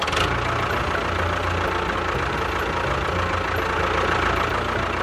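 A motor or engine running steadily, with a low rumble under an even, noisy hiss.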